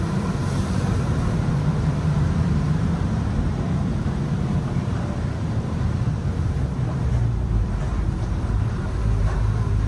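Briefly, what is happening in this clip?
Engine of an old city bus running loud under way, heard from inside the bus.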